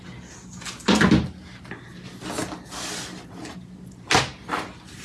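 Paper-craft supplies handled on a tabletop: a clear plastic stamp case and card stock being moved, giving a knock about half a second in, a brief paper rustle, and two sharp clicks near the end.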